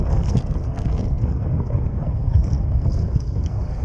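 Gusty wind buffeting the microphone: a steady, rough low rumble with faint scattered ticks above it.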